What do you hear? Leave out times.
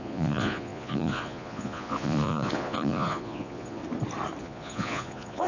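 A dog growling in irregular bursts while tugging on a rope toy.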